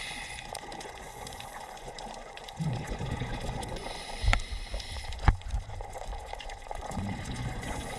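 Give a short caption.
Scuba diver breathing underwater through a regulator.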